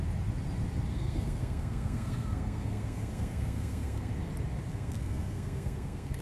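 Steady low rumble of city traffic, with a few faint, brief taps.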